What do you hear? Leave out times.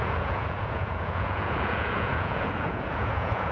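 Airbus A330-300 jet engines (Rolls-Royce Trent 700) powering up for takeoff.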